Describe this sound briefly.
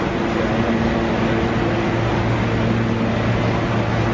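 R160 subway train standing at the platform with a steady electrical hum.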